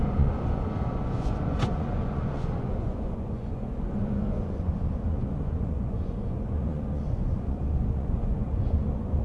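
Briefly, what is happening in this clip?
Road and engine noise inside a moving Toyota Crown's cabin.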